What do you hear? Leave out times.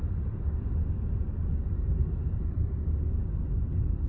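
Steady low rumble of a moving car's engine and tyres heard from inside the cabin.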